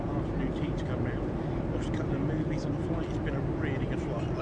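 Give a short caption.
Steady, loud cabin noise of a Boeing 747 airliner in cruise, heard from the upper deck: engine and airflow noise.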